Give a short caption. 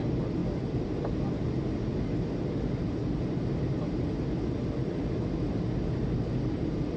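Steady low rumble of an airliner's engines and rushing air inside the cabin during the climb after takeoff.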